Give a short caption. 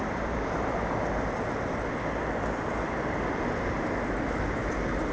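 Steady road noise heard from a bicycle moving along a wet city street: the rush of the ride and tyres on wet tarmac, with city traffic around.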